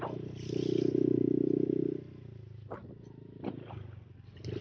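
Honda CRF110 pit bike's small single-cylinder four-stroke engine riding under throttle. It is loud for about a second and a half, backs off to a quieter run for a couple of seconds, then opens up again near the end. A few sharp knocks are heard along the way.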